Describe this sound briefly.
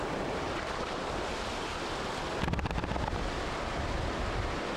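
Surf washing steadily around the bow of an inflatable boat in the shallows, with wind rumbling on the microphone at times.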